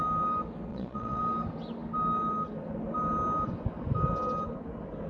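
Vehicle reversing alarm beeping five times, a steady high tone about once a second, then stopping a little before the end. A steady low drone runs underneath.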